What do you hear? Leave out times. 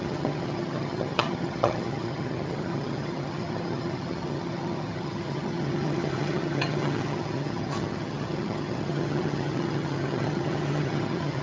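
Restaurant kitchen ambience: a steady low hum that swells and fades.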